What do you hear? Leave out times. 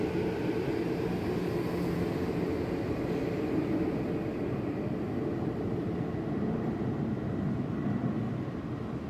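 Hyundai Rotem série 2000 electric multiple unit pulling away from the platform.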